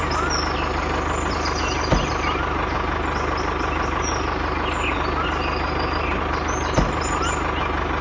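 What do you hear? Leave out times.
Tractor engine running steadily, with short high chirps over it now and then.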